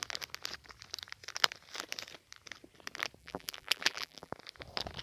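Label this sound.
footsteps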